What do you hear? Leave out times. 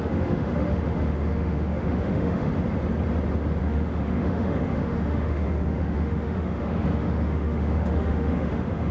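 Airbus A319 cabin noise in cruise.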